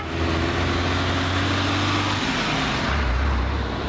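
A medium lorry with an aerial work platform on the back drives past close by, its diesel engine droning and dropping slightly in pitch as it passes, with a rush of tyre and wind noise peaking about three seconds in. A car's engine and tyres follow behind it. Two short high pips sound right at the start.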